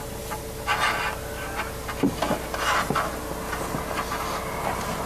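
Solar panel cable being pushed by hand through the refrigerator vent grille on an RV roof: a few brief rustling scrapes and light knocks over a faint steady hum.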